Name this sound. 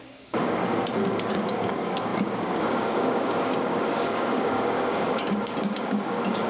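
food machinery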